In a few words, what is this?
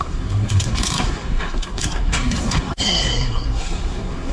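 hand tools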